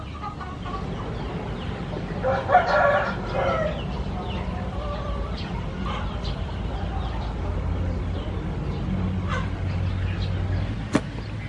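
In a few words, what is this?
rooster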